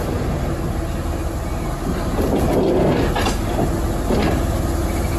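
Small diesel shunting locomotive running slowly as it approaches, its engine throbbing steadily. The noise swells about halfway through, with two short clacks a second apart soon after.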